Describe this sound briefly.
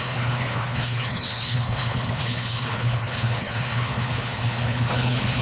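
Double-stack intermodal freight train rolling past, its container well cars making a steady rumble of wheels on rail over a low hum.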